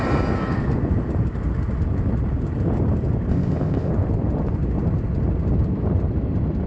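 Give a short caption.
Arctic Cat snowmobile engine running as the sled pulls away across the snow and circles back, over a constant low rumble.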